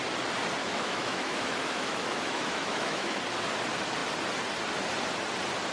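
Artificial waterfalls pouring down the rockwork of a man-made volcano, heard from close below: a loud, steady rush of falling, splashing water.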